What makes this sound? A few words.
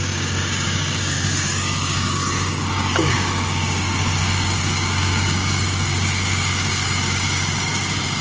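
tractor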